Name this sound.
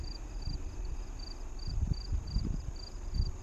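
insect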